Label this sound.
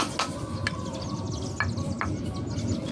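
chopping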